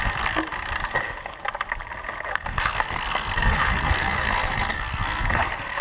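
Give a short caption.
Mountain bike ridden along a dirt singletrack: steady rushing tyre-and-trail noise with a rumble that rises and falls, and sharp knocks now and then as the bike hits bumps.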